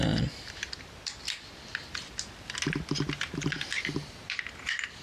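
Scattered small clicks and knocks of plastic and metal as a 35mm film cassette is pressed into a film camera's film chamber and the film is worked onto the spool.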